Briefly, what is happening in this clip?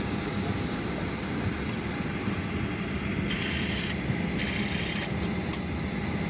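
Steady cabin hum of a Boeing 737-800 parked at the gate: ventilation air and a low rumble with a few faint steady tones.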